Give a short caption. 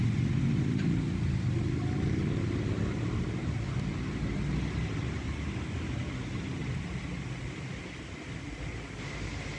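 Automatic conveyor car wash running: tall rotating side brushes scrubbing along a car's flank under water spray.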